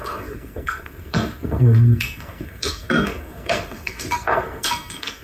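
Metal spoons and chopsticks tapping against ceramic bowls during a meal: a run of light, irregular clicks and clinks, with a short low hum from a voice about one and a half seconds in.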